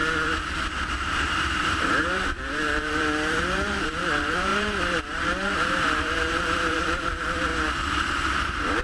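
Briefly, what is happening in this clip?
Motocross dirt bike engine at full race pace, revving up and falling back again and again as the throttle is opened, gears are shifted and the throttle is chopped for jumps and corners. Heavy wind rumble on the bike-mounted camera's microphone runs underneath.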